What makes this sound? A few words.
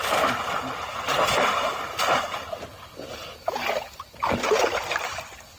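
water splash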